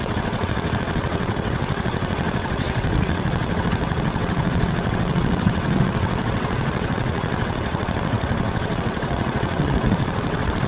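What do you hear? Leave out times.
Motorbikes passing on a road over a steady engine rumble.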